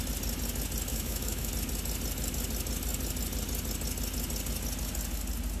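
Dodge Ram's 5.7 Hemi V8 idling, heard up close at the BBK shorty header, with a rapid, even ticking of escaping exhaust. It comes from the leak between the passenger-side header and the Y-pipe.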